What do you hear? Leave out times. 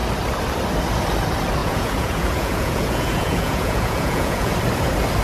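Road traffic on a wet street: a steady rushing noise with a low rumble.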